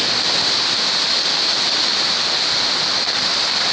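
Steady rushing outdoor background noise with a constant high hiss running through it.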